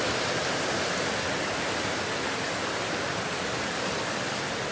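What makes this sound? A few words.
creek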